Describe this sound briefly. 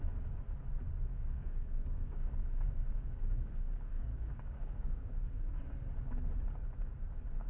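A 2018 Jeep Compass Trailhawk driving slowly up a gravel road, heard inside the cabin: a steady low rumble of road and engine noise with scattered small ticks and knocks from the tyres on the gravel.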